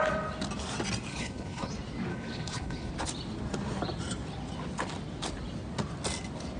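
A single short high yip, like a small dog's, right at the start, then faint scattered knocks and clacks as bricks are set down onto a stack.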